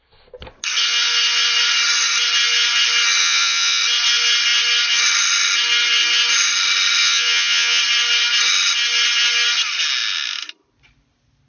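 Small Central Machinery bench belt sander running, with the tape-wrapped steel ball peen hammer head held against the belt to grind it down. There is a steady motor whine under the hiss of the belt. It starts about half a second in and cuts off near the end.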